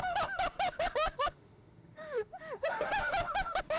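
A man laughing hard in rapid ha-ha bursts. The laughter breaks off briefly about one and a half seconds in, then starts up again.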